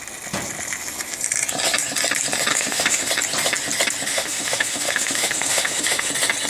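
Twin-cylinder, single-acting, rotary-valve model steam engine running fast after being switched to the other direction with its reversing valve, which it seems to like better. It makes a rapid, busy clatter of exhaust beats and clicks over a steady hiss, getting louder over the first couple of seconds.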